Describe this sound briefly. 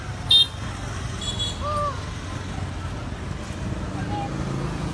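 Steady road traffic noise.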